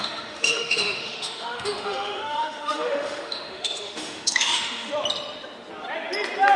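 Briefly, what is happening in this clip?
Basketball game court sound in a gym hall: a ball bouncing on the hardwood floor with repeated sharp knocks, and indistinct voices of players and spectators echoing in the hall.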